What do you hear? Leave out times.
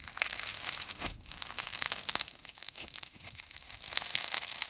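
Foam-bead slime (floam) crackling and crunching as hands squeeze and pull it apart, the tiny foam balls popping against each other in a dense stream of fine clicks.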